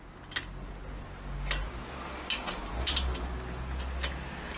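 Small metallic clicks and ticks, a few irregular ones spread over several seconds, as a duralumin frame slider and its Allen bolt are threaded by hand onto the engine mounting shaft, with a low handling rumble underneath.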